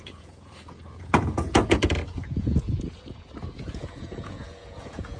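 Wind and water noise aboard a small fishing boat, with a burst of loud knocks and clatter between about one and two and a half seconds in.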